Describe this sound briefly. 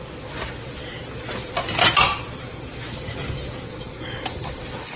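Kitchen handling noises: a plastic measuring jug and utensils being picked up and knocked on the counter.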